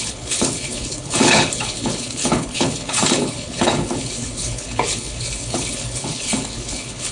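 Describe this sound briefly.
Wooden spatula stirring and scraping dried molokhia (jute mallow) leaves and garlic cloves around a non-stick pan as they fry, with irregular scrapes and knocks over a sizzle.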